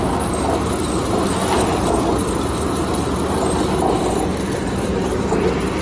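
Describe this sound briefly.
Tracked excavator's diesel engine running steadily at a constant pitch, with a steady hum.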